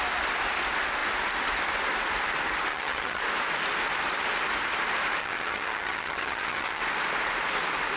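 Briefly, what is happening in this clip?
Large audience applauding in a concert hall.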